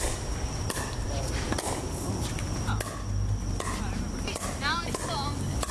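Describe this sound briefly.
Pickleball rally.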